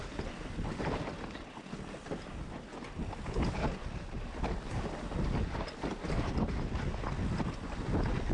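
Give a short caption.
Wind buffeting the microphone during a fast mountain-bike descent, with the bike rattling and knocking over rough ground.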